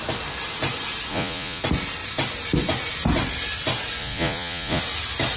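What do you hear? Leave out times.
Compressed air hissing through a clip-on air chuck into a tire being inflated on a tire changer.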